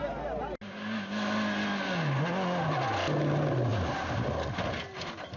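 A racing engine revving hard at close range, cut off abruptly about half a second in. Then a rally car's engine note falls, rises briefly and falls away as the car slides out of control with some tyre skidding, and a series of sharp knocks near the end as it goes over onto its side.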